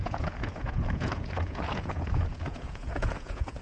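Mountain bike rolling over a rough dirt trail: tyres crunching on loose dirt and stones and the bike rattling, many irregular clicks over a low rumble.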